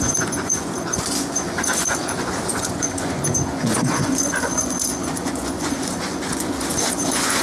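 Dog panting, with scattered light clicks of claws on a tile floor.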